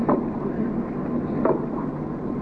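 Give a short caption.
Tennis rally.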